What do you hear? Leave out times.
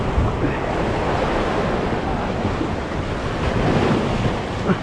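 Sea surf breaking and washing over shoreline rocks, with wind buffeting the microphone.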